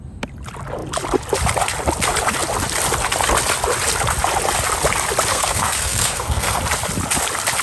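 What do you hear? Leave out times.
Footsteps splashing and sloshing through shallow river water, a dense run of irregular splashes.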